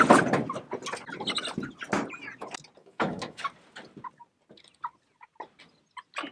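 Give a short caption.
Cornish Cross broiler chickens clucking and squawking in short, scattered calls as they are caught by hand and loaded into a wire crate.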